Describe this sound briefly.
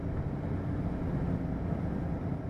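Hino LKG-KV234N3 diesel city bus running: a steady engine drone with road noise.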